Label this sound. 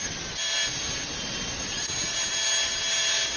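power equipment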